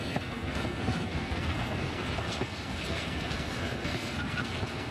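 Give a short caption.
Container wagons of a freight train rolling past, wheels clacking steadily over the rail joints.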